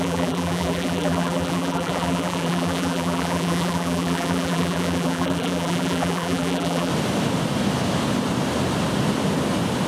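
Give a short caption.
Ocean surf.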